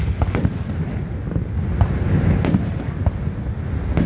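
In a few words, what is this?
fireworks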